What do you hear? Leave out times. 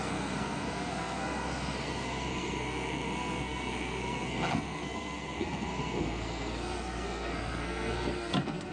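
Manitou TLB 740S backhoe loader's diesel engine running steadily as the machine works.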